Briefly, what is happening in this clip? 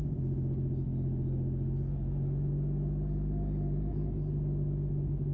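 Motorcycle engine running steadily under way.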